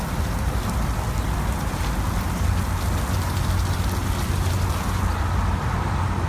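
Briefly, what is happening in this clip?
Water from a dog-park sprinkler spraying and pattering steadily onto the ground, over a steady low rumble.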